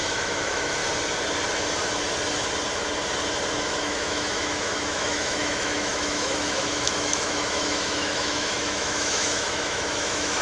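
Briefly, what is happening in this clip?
Steady whirring hiss of a running machine.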